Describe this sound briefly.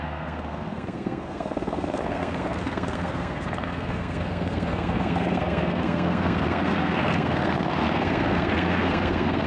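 UH-60J Black Hawk rescue helicopter in flight.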